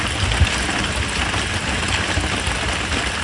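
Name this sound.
rain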